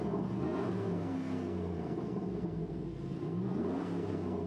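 2007 Chevrolet 5.3-litre V8 revved with the truck standing still, held at about three thousand rpm, its pitch sagging and then climbing again. Heard from inside the cab.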